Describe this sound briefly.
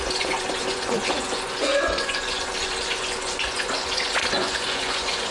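Chicken pieces deep-frying in a pot of hot oil: a steady sizzle with frequent crackling pops.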